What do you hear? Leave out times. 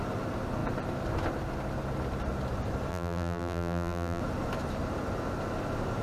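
Camping car's engine and road noise heard from inside the cab, pulling uphill on a steep mountain road.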